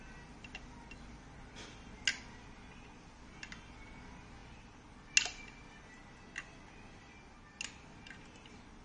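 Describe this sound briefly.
Water poured into a drinking glass with a black Sulemani hakik (agate) stone at its bottom, with a few sharp clinks of stone on glass and small drips.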